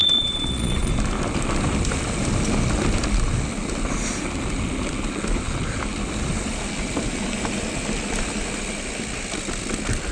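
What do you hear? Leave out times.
Electric mountain bike descending a dirt singletrack: tyres rumbling over the dirt and the bike rattling.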